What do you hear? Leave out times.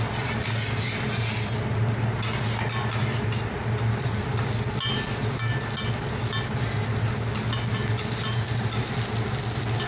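Food sizzling and frying on a teppanyaki hotplate, with scattered sharp metallic clicks and taps and a steady low hum underneath.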